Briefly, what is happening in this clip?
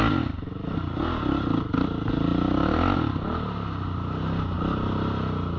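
Honda TRX450ER quad's single-cylinder four-stroke engine running under way on a dirt trail, revving up and easing off with the throttle, with rattles and knocks from the machine over rough ground.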